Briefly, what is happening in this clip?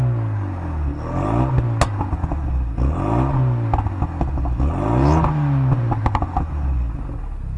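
Renault Mégane RS 275 Trophy's turbocharged four-cylinder through an Akrapovic exhaust set to RS mode, revved by a stationary car in short throttle blips: about four blips.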